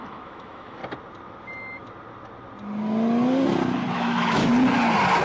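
A quiet stretch with one short high beep about one and a half seconds in. About two and a half seconds in, a car engine starts accelerating, its pitch rising, and louder rushing road and wind noise follows.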